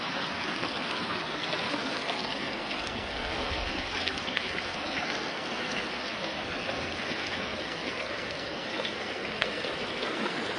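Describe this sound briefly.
Fremont River, a mountain brook, running: a steady rush of flowing water that grows gradually louder.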